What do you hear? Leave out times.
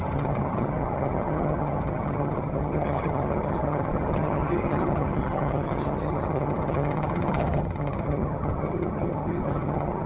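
Steady road and engine noise of a moving car heard from inside the cabin, a low, muffled rumble of tyres on pavement that runs without a break.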